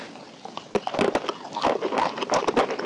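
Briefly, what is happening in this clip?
Close-up crunching and chewing of a thin, brittle, dry sheet of food: rapid crackling and snapping bites with a few short pauses.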